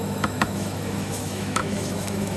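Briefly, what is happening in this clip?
Scattered light clicks and scrapes of a metal wax instrument against the wax rim and acrylic tooth, and of the cast on its articulator being handled, over a steady low hum.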